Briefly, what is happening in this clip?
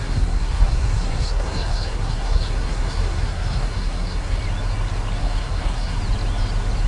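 Small birds chirping, many short high calls over a steady low rumble.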